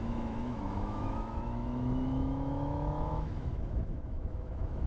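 Kawasaki Ninja ZX-10R's inline-four engine accelerating hard under throttle, its note rising steadily for about three and a half seconds. Then the engine note drops away, leaving a rushing wind and road noise.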